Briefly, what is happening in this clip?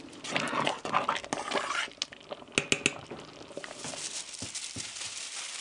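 Aluminium foil and baking paper crinkling and rustling in irregular handfuls as they are wrapped and pressed by hand around a whole pumpkin, with short pauses between handlings.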